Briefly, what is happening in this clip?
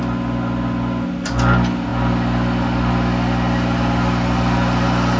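Monarch 10EE lathe running on its thyratron-controlled DC spindle drive while it warms up after sitting idle for a month.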